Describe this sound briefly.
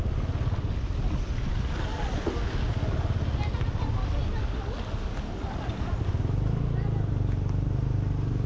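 Motorcycle engine running steadily under way on a rough, muddy road, with wind buffeting the microphone.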